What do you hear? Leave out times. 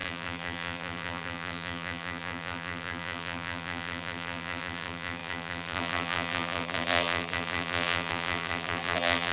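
Small farm-tractor engine idling with a steady, rapid chugging beat.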